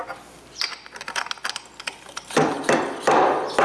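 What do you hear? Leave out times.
Fork seal driver slid along the tube of a 2000 KTM 300 EXC upside-down fork and struck down on the new fork seal, driving it into its bore.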